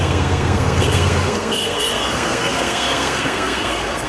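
A car engine running with a low steady hum that cuts off about one and a half seconds in, leaving road traffic noise with a few short high chirps.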